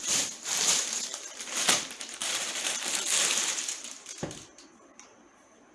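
Clear plastic packaging crinkling and rustling as a folded suit in its bag is handled, a dense crackle that stops about two-thirds of the way through.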